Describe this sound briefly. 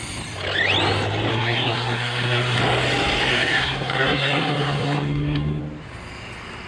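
Brushless electric motor of a 1/6-scale Redcat Shredder RC truck running on dirt.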